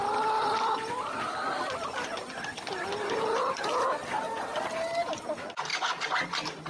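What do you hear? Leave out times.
Chickens clucking and calling.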